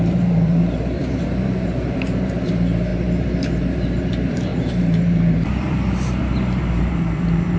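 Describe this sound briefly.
A steady low mechanical hum, with a few faint clicks over it.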